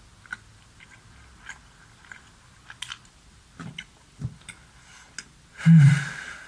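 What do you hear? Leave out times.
A person eating toast with chocolate spread: quiet chewing with small wet mouth clicks and crunches.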